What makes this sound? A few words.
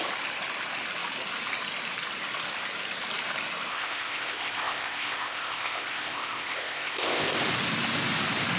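stream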